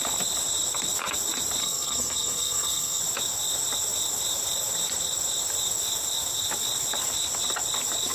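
A steady, high-pitched chorus of insects, with scattered small clicks and taps as a screwdriver works the screws in a car's plastic interior door panel; the loudest tap comes a little under a second in.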